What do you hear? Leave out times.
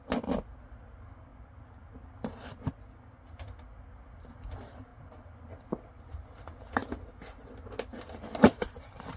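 Cardboard shipping box being opened by hand: scattered scrapes, taps and tearing of packing tape and cardboard.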